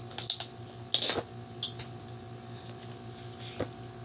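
A cardboard gift box and a paper card being handled and opened: several crisp clicks and crinkles, with one louder paper rustle about a second in. A steady low hum lies underneath.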